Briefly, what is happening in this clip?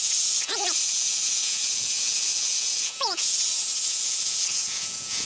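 Vacuum cleaner run as a blower, a loud hiss of air jetting through a narrow nozzle made from a cream bottle into an open PC case to blow out dust. The hiss changes as the jet is moved.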